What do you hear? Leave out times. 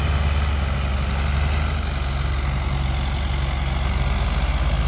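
Fiat 640 tractors' four-cylinder diesel engines running steadily under load while pulling disc harrows through tilled soil.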